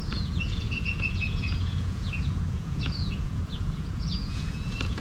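Small birds chirping: scattered short high calls and a brief run of quick repeated notes, over a steady low rumble.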